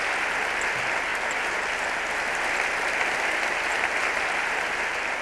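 A large audience applauding steadily, a dense even sound of many hands clapping, starting to fade near the end.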